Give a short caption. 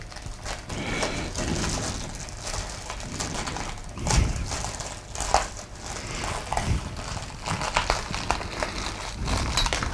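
Clear plastic packing wrap crinkling and crackling as it is pulled and torn off a boom stand's tubes, with many small clicks and rustles.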